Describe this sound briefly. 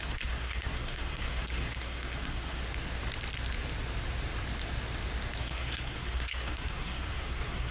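Blizzard wind as a steady low noise on the microphone, with irregular light ticks and crackles of windblown snow striking the camera.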